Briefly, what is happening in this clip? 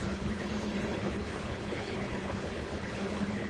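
Coal train hopper cars rolling past at steady speed: a continuous rumble of steel wheels on rail, with a steady low hum running under it.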